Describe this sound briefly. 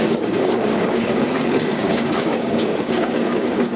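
China clay hopper wagons rolling past at a steady pace: a continuous rumble of steel wheels on rail with occasional clicks.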